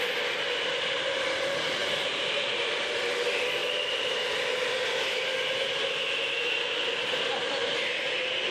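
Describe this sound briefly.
Electric go-kart motors whining as the karts lap the track, the pitch drifting up and down as they speed up, slow for corners and pass.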